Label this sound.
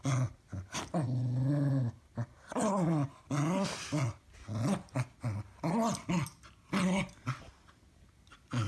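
dog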